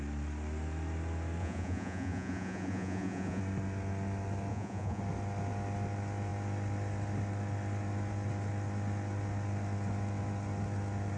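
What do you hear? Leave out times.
25 hp outboard motor on a jon boat.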